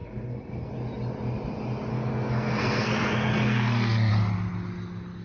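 Sling 4 TSi light aircraft's turbocharged Rotax 915 iS four-cylinder engine and propeller at take-off power, growing steadily louder as it climbs out toward and past. It is loudest about four seconds in, then drops slightly in pitch and fades as it passes.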